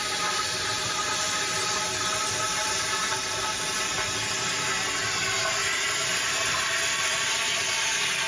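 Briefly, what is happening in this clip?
Plasma cutter cutting through the lid of a steel drum.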